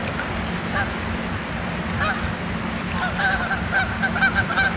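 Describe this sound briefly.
A flock of geese honking.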